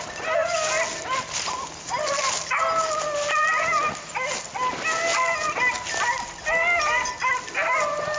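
Beagles baying in repeated drawn-out, howling calls, rabbit hounds giving voice as they run a rabbit's scent trail. Dry brush and grass rustle underfoot beneath the calls.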